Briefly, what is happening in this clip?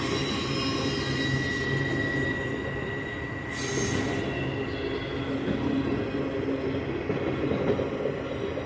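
Double-stack intermodal freight train rolling past: a steady rumble of steel wheels on rail.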